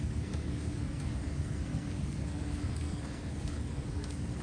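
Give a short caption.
Steady rain falling, with scattered pattering drops, over a steady low hum.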